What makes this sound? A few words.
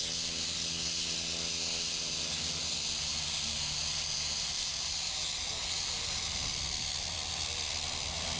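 aircraft engine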